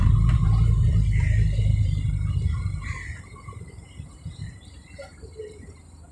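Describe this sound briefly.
Motorcycle engine running while the bike is ridden.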